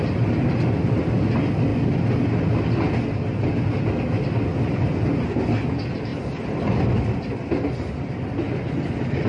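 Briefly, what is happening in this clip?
Parcel express train running at speed, heard from aboard at its rear: a steady rumble of wheels on the rails with the clickety-clack of wheels over rail joints.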